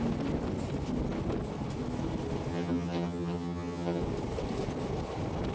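Passenger train running along the track, heard from on board: a steady rumble of wheels on rails with occasional faint clicks.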